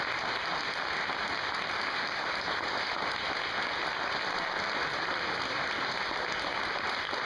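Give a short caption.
Audience applauding.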